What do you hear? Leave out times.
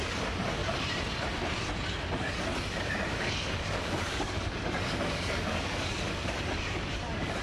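A Class 66 diesel-hauled coal train of hopper wagons rolling past in a steady rumble and clatter of wheels over the rails.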